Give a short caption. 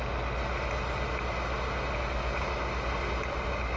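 Pipistrel Virus light aircraft's four-cylinder Rotax engine and propeller droning steadily.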